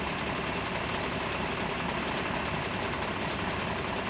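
A MAN KAT truck's diesel engine idling steadily.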